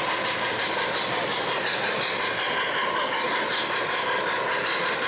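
O-gauge model steam locomotive and freight cars running steadily along three-rail track.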